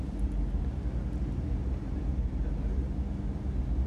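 Moving escalator in a shopping mall: a steady low rumble with a faint low hum under it.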